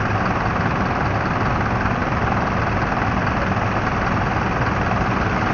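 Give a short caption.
A large engine running steadily at idle, typical of a fire engine's motor driving its pump at a fire scene.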